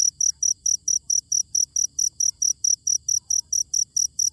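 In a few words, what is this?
cricket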